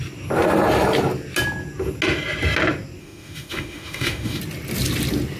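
Dishes being handled on a tiled kitchen counter: a plate and bowl shuffled about, then three sharp knocks and clinks in quick succession, the second the loudest.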